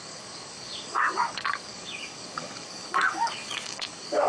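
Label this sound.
dog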